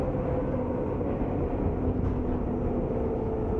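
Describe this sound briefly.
Running sound heard inside the motor car of a JR West 201-series chopper-controlled electric train: a steady rumble of wheels on rail and motor noise.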